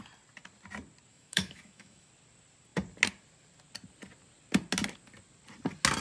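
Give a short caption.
Utility knife cutting a hole through a thin plastic jug, with the jug handled on a wooden workbench: an irregular run of sharp clicks, snaps and knocks, about a dozen in all.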